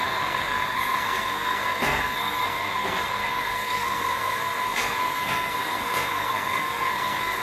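Steady room noise with a thin, steady high whine, broken by a few faint knocks, the clearest about one and a half seconds in.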